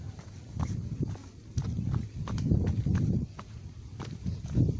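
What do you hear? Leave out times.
Footsteps on a dry dirt hiking trail, irregular scattered steps, with intermittent low rumbling gusts of wind on the microphone.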